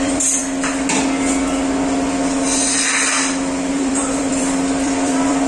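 A steady hum runs under everything. There are a couple of light clinks of steel plates in the first second and a short hiss about three seconds in.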